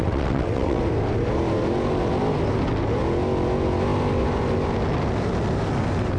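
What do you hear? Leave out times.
Dirt-track race car engines running at speed, their pitch rising and falling continuously as the cars lap the track.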